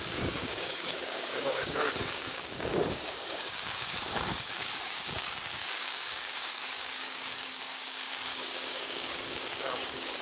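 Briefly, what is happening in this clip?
Electric pressure washer: two brief spurts as the motor spins up and down.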